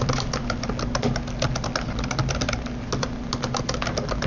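Typing on a computer keyboard: a quick, uneven run of key clicks, with one key struck harder a little after the first second and a short pause about three seconds in.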